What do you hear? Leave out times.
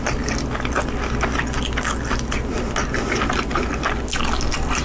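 Close-miked chewing of a mouthful of soy-marinated raw salmon and rice, with many small wet mouth clicks and smacks.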